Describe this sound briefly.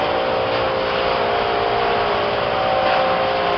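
Steady drone of ventilation fans and machinery.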